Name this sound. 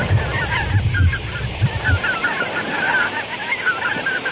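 surf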